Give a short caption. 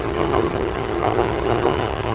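Steady low rumble of outdoor city noise, like passing traffic or a train, with indistinct clatter over it.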